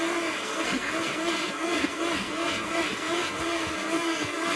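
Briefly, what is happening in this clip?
Countertop blender running at high speed, puréeing raw tomatoes, onion, jalapeño, garlic, cilantro and chayote into gazpacho.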